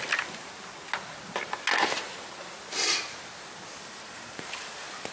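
A few sharp clicks and knocks from a bicycle being wheeled and set down on its stand, the loudest about one and a half seconds in, followed by a short rustle.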